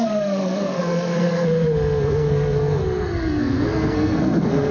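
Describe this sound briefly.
FPV quadcopter's brushless motors and propellers whining, heard close from the GoPro mounted on the drone.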